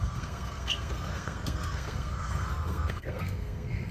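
Steady low rumble of wind and handling noise on a handheld phone microphone carried outdoors at a walk, with a short, faint high chirp about a second in.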